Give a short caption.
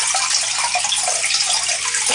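Steady running water from a small filter-fed waterfall pouring into a pond, with a faint steady hum under it.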